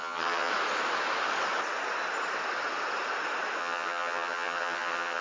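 Steady rushing of water over a rocky river waterfall, an even hiss of white water; it jumps abruptly louder just under half a second in.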